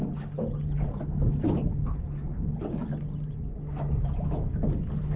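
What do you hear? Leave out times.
Small fishing boat at sea: a steady low hum from the outboard motor idling, with water slapping against the hull and wind on the microphone.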